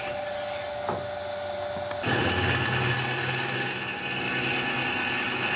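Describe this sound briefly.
A milling machine's spindle runs with a twist drill boring into the steel top plate of a welded water-cooling box.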